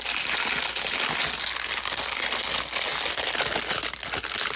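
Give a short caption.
Clear plastic packaging bag crinkling and rustling as it is worked open by hand.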